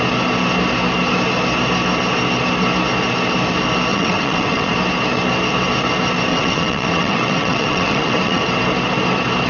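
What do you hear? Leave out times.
Metal lathe running steadily, boring a bullet mold cavity with a small boring bar: an even mechanical hum with a steady high whine.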